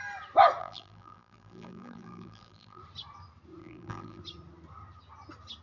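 A dog barking once loudly under half a second in, followed by quieter drawn-out whining calls.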